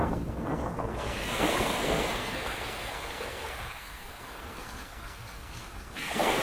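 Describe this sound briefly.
Ocean waves breaking and washing in.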